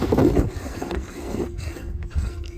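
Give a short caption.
Redcat Gen8 RC rock crawler's Hobbywing Xerun Axe brushless motor and drivetrain whining in bursts under throttle.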